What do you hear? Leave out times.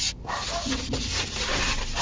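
Paper and plastic rustling and scraping as a rolled paper poster and its wrapping are handled and unrolled, in irregular bursts.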